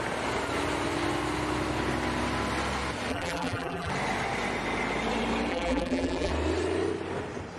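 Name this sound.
truck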